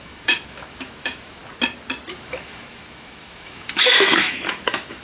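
Drinking from a plastic bottle: a handful of soft swallowing clicks, then a short, louder breathy sound about three and a half seconds in as the bottle comes down and the cap is handled.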